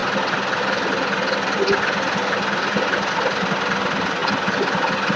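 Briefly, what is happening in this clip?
Parked delivery van's engine idling, a faint steady running sound.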